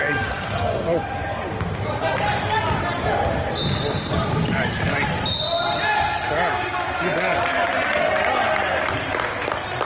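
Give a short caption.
Indoor basketball game sounds in a large, echoing gym: the ball bouncing and continuous overlapping chatter from players and spectators, with several short high-pitched squeaks.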